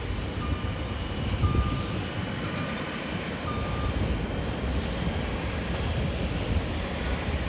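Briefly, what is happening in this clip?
Jet airliner engines heard as a steady, low-heavy rushing noise.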